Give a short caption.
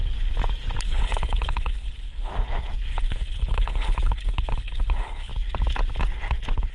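Mountain bike descending a rough dirt singletrack: steady wind buffeting on the action-camera microphone over tyre noise on dirt. Frequent clicks and knocks as the bike rattles over roots and rocks.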